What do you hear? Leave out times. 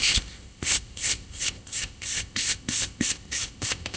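Sanding stick rubbing across a clear plastic model-car window part, scuffing it: a steady scratchy hiss in long runs broken by short pauses.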